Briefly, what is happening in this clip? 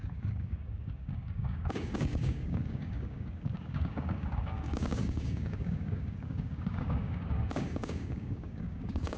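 Aerial firework shells bursting in a professional display.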